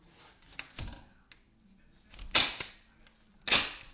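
A few sharp knocks and clicks on a hard surface in a small room, two of them much louder, one past halfway and one near the end.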